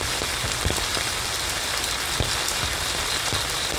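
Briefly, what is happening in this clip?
Steady rain hissing down on a wet street, with many separate drops ticking sharply on an umbrella overhead.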